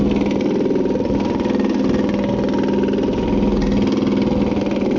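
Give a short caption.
Power hammer running steadily, its flat, polished-face top die rapidly planishing a domed sheet-metal panel as it is fed back and forth. The planishing eases the shape to a gentler radius.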